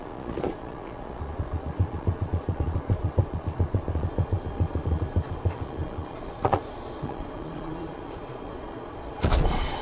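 PTZ camera's pan-tilt motors running with a rapid low pulsing for a few seconds as the camera restarts to apply an image flip. There is a single knock about six seconds in and a louder bump near the end.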